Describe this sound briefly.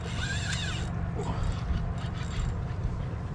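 Fishing reel being cranked with a mechanical whirring and clicking while a hooked fish keeps the rod bent, over a steady low rumble.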